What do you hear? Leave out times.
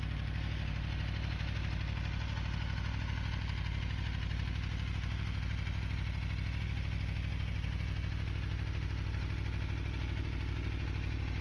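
Aprilia Tuono V4R's V4 engine idling steadily, with no revs.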